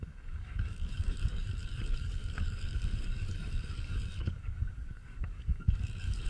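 Wind buffeting and handling rumble on a camera microphone mounted at a fly rod's cork grip, with a faint steady high whine running under it that drops away briefly in the middle.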